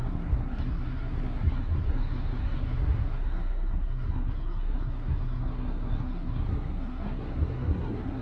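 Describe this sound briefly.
Road traffic passing close by: engines of cars, motorbikes and a bus running.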